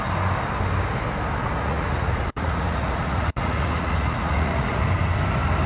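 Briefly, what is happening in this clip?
1994 Cadillac Fleetwood Brougham's 5.7-litre V8 idling steadily, heard from outside the car, with a steady hiss over a low rumble.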